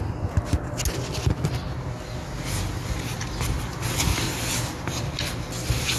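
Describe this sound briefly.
Broom bristles sweeping fine sandstorm dust across a tiled floor: soft, repeated swishes and scrapes.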